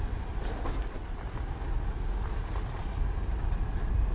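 Wind rumbling on the microphone of a moving two-wheeler, with the bike's engine and tyre noise on the gravel underneath as a steady low drone.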